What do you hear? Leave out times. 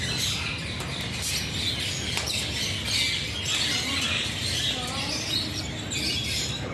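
Birds chirping and tweeting continuously, a dense chatter of many short, high calls.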